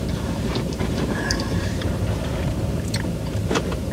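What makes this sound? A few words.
car door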